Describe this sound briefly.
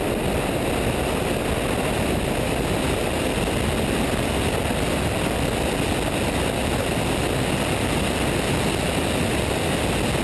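Heavy wind buffeting on a microphone mounted outside a Ferrari F12berlinetta at track speed, a steady loud rush that masks most of the car. The V12 engine comes through only faintly.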